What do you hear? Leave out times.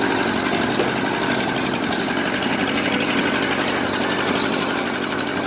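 Old Ford 600 tractor's engine running steadily.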